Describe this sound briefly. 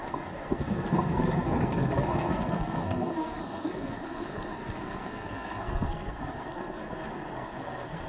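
Scuba diver breathing through a regulator underwater.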